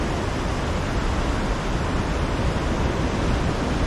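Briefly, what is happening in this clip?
Ocean surf washing steadily against a rocky shore.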